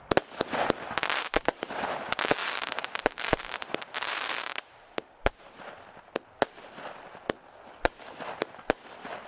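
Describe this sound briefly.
Piromax Panzer, a 36-shot 20 mm consumer fireworks cake, firing.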